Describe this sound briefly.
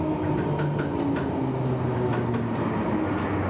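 Inside an electric passenger train as it slows: the traction motors whine, with the whine falling steadily in pitch, over running rumble and wheels clicking over rail joints.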